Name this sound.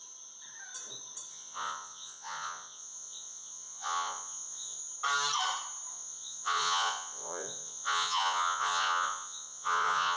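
goose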